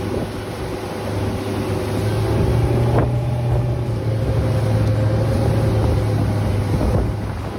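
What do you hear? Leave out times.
Motorboat engine running at speed in a steady low drone, mixed with wind buffeting the microphone and rushing, splashing water.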